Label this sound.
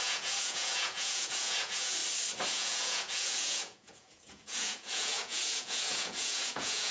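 scraper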